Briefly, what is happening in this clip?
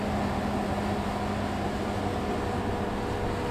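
790 hp Fendt Ideal 10T combine running steadily under load while harvesting wheat: a continuous engine and machinery drone.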